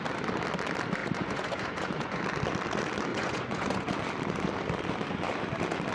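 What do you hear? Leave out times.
Many fireworks and firecrackers going off across a city at once, a continuous dense crackling and popping with no pauses and no single bang standing out.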